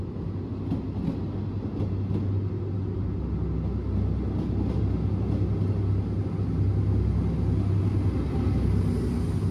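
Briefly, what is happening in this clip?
Passenger train running, heard from on board: a steady low rumble and hum that grows louder as the train gathers speed, with a few faint clicks.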